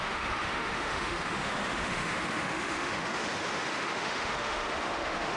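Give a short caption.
Boeing 787 airliner on final approach.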